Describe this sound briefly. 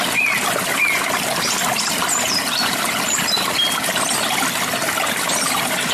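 Water running and trickling steadily, with songbirds chirping in short scattered bursts over it, in several clusters of quick chirps.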